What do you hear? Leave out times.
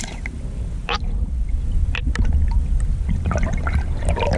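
Underwater water noise: a sudden start of rumbling, sloshing water moving over the camera housing, with scattered sharp clicks and knocks as the diver moves.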